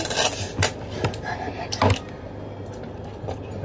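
Paper wrapper of a chocolate-topped ice cream cone being peeled off and crinkled by hand, with a few sharp crackles, the loudest about two seconds in.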